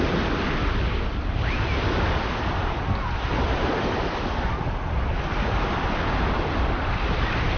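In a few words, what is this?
ocean waves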